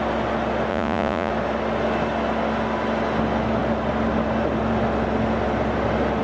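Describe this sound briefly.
Caterpillar 3306C six-cylinder diesel engine of a crane truck running steadily at a constant speed.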